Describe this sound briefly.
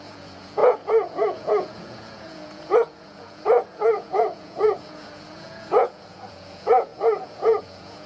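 A dog barking over and over in short, sharp barks, often in quick runs of two to four. A steady high hiss runs behind the barks.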